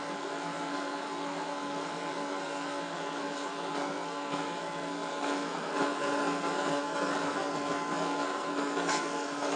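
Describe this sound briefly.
Steady whine and hum of a high-power TV transmitter's cooling blowers running while the transmitter is on air.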